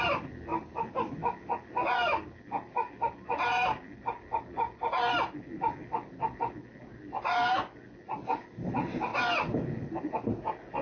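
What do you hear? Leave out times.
A flock of Silver Laced Wyandotte chickens clucking.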